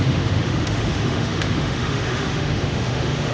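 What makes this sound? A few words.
vehicle engine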